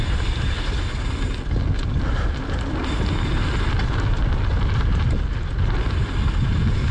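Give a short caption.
Wind rushing over the mic of a mountain bike camera while the bike rolls fast down a dirt trail, with tyre noise and scattered small knocks and rattles from the bike over bumps.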